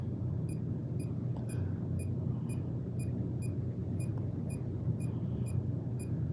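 Handheld EMF/RF meter's alarm giving a faint, even train of high-pitched beeps, about three a second, which signals a high electric-field reading. A steady low hum runs underneath.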